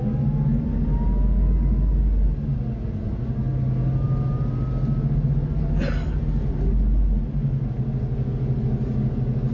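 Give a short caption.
Scania K440 coach's six-cylinder diesel engine running under load with a deep rumble.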